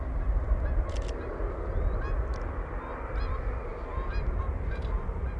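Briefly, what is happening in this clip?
Geese honking repeatedly over a steady low rumble from an Airbus A350-941 on final approach to land.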